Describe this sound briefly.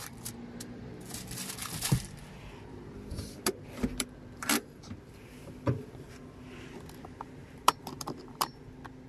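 Sharp plastic clicks and taps as a car's interior switches and trim are pressed and handled.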